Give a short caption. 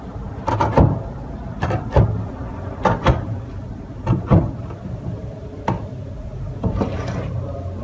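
Large wide-bladed knife chopping down through a baked pide onto a wooden board: a series of sharp knocks, several coming in quick pairs, over a steady low background hum.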